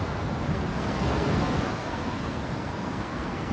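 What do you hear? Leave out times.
Sea waves breaking on a sandy beach.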